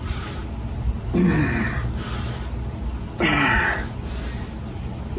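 A man breathing out hard with a short voiced grunt that falls in pitch, about every two seconds, one with each rep of heavy dumbbell hammer curls.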